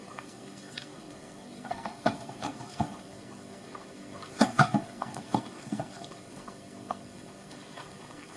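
Whippet eating wet porridge from a bowl: scattered soft lapping and mouth clicks, with the bowl knocked a few times and the loudest knocks about four and a half seconds in.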